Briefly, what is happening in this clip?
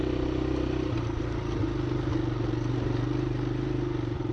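ATV engine running steadily as the quad is ridden slowly along a dirt track, its note dipping and rising a little now and then.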